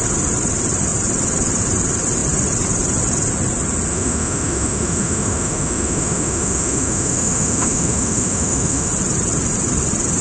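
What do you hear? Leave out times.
Dense, steady chorus of night-singing crickets, a continuous high shrill.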